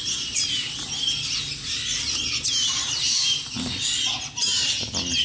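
Hand-fed songbird nestlings chirping: a run of short, high chirps, one after another.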